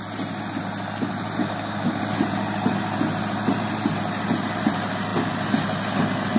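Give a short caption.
Mahindra 575 Yuvo tractor's four-cylinder diesel running steadily under load while pulling a working square baler.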